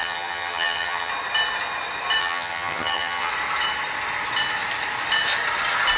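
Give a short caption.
Sound decoder of a model diesel locomotive, heard through its small speaker.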